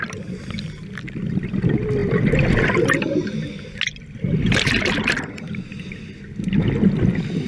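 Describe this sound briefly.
Scuba diver breathing through a regulator, heard underwater through the camera housing.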